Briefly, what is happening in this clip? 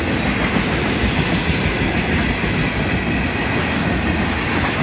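Freight cars of a Union Pacific manifest train rolling past at close range: a steady, loud rumble and clatter of steel wheels on the rails.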